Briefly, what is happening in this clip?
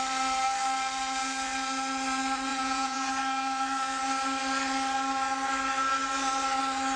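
Baldwin 2-8-0 Consolidation steam locomotive passing with a rumbling running noise.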